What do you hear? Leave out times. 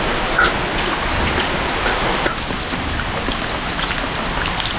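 Steady rain falling on a village yard and roofs.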